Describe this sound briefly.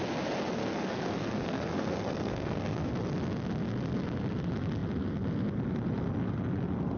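F-35A fighter's single jet engine in afterburner during a takeoff roll: loud, steady jet noise.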